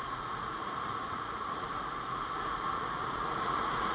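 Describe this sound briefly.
Honda CBR600F4i inline-four sport bike ridden at speed, heard through a helmet-mounted camera: engine running under a steady rush of wind, swelling and easing a few times.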